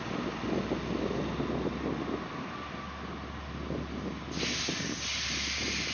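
Diesel locomotive hauling passenger coaches pulls away, its engine running with a steady low drone under the uneven rumble of wheels on the rails. A sudden loud hiss starts about four and a half seconds in and lasts about two seconds.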